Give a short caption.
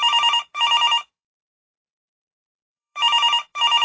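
Old-style telephone bell ringtone.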